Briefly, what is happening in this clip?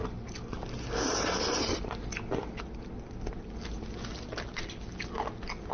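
Eating sounds: a person biting, tearing and chewing braised pork rib meat off the bone. Irregular wet clicks run throughout.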